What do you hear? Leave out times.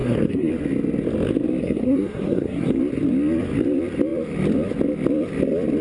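Enduro dirt bike engine heard from the bike being ridden, revving up and down over and over as it climbs and picks its way along a rough dirt trail.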